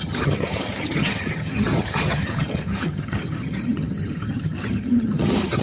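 Handling noise as a plastic DVD case is opened by hand: rustling and rubbing with a few light clicks, then a louder, longer scraping rub near the end as the phone's microphone is covered against the fabric of a bedspread.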